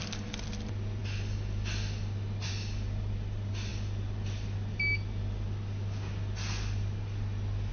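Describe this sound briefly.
Steady hum of the self-cooking ramen station's machinery.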